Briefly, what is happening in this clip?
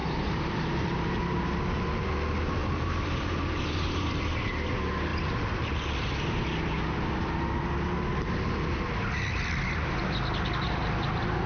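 Racing kart engine heard on board.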